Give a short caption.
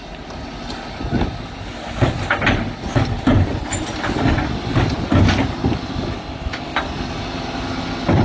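Wheelie bins being lifted and tipped by the Terberg OmniDEL electric bin lifts on the back of a Dennis Elite+ refuse truck: repeated knocks, clatters and bangs of plastic bins against the lift and waste dropping into the hopper, over the truck's steady running hum.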